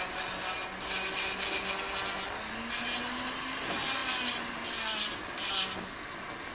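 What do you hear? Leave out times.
Foredom flexible-shaft rotary carver running, its burr grinding into the wood of a small carved bear with a steady rasping. The motor's hum dips and rises in pitch as the burr bites in and eases off.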